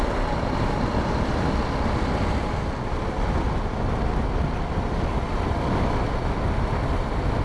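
Motorcycle being ridden along an unpaved track: a steady rush of wind on the microphone over the bike's running engine.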